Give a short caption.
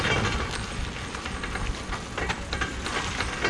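A stripped 1973 Chevy Caprice being pushed by hand on its wheels over concrete, a rolling rumble with clanks and rattles from the body.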